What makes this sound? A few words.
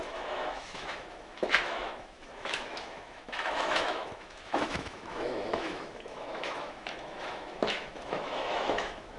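breathing, footsteps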